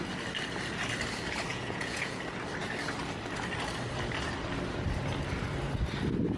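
Outdoor parking-lot ambience: a steady low rumble of vehicle traffic, with a louder low surge near the end.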